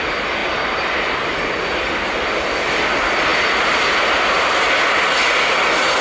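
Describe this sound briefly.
Boeing 747-400 freighter's four jet engines running at taxi power as the jumbo rolls past.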